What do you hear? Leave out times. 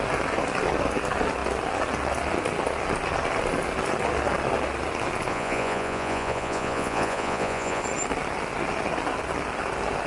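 Heavy rain falling steadily on an umbrella overhead.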